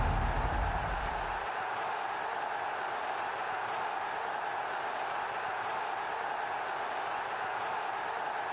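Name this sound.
crowd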